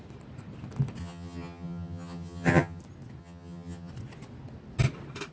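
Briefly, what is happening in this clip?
Crafting sounds from a clear-tape and paper-confetti bookmark strip: scattered sharp clicks, snips and crinkles as it is trimmed with scissors and handled.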